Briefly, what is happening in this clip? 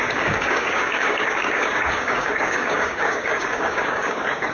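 Congregation applauding.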